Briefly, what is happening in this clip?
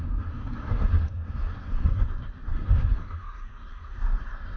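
Wind buffeting a GoPro Hero 8's microphone during a ski run, an uneven low rumble, with the hiss of skis sliding over snow.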